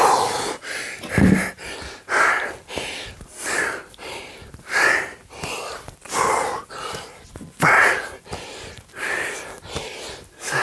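A man's heavy, rapid breathing from hard exertion, in and out about twice a second, with a single thump about a second in.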